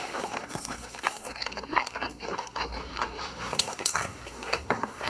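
Close-miked chewing of a mouthful of food, with many short, irregular mouth clicks.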